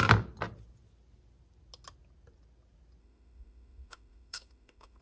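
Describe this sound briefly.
Light metallic clicks and taps as a steel feeler gauge blade is slid between the ignition contact points of a 25D-type distributor to recheck the points gap.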